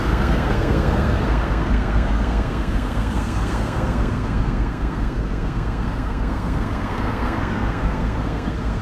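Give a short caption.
A vehicle engine running nearby with a low, steady hum that gradually fades away, over general city street noise.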